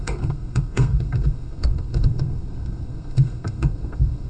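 Small plastic clicks and taps from a headset cable's black inline control housing being pressed together by hand, with one sharper click about a second in.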